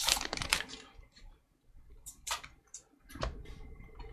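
Trading cards being handled and flicked through by hand: a scattering of faint sharp clicks and snaps as the card edges slide past one another, after a brief crinkle from the torn foil pack wrapper at the start.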